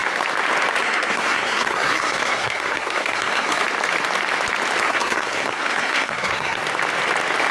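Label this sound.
applause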